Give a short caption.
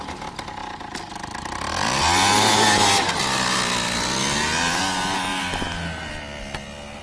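Small petrol engine fitted to a motorized wheelbarrow, running and revving up.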